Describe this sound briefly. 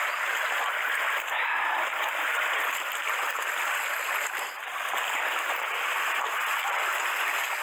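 Someone moving quickly on foot through dry grass and brush beside a shallow creek: steady rustling of vegetation against clothing and the body, with footsteps and splashes of water.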